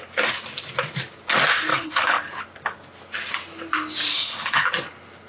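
A packet of dark chocolate bark being opened and a piece taken out: rustling and clicking, with one sharp crack about a second in and a crinkling patch near the middle.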